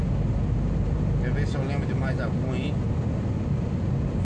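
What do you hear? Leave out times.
Steady low drone of a Scania R440 truck's engine and road noise, heard inside the cab while cruising on the highway.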